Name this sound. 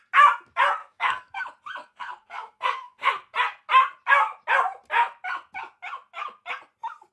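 dog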